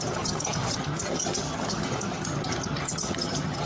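Metal dog collar tags jingling in quick, irregular clicks as two dogs chase and wrestle.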